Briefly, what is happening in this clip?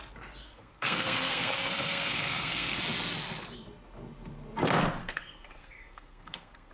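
Cordless drill/driver running on a screw in two short bursts.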